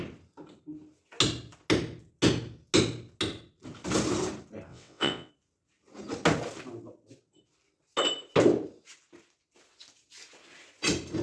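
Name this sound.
steel bar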